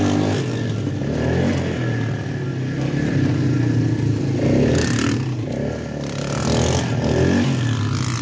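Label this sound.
ATV engine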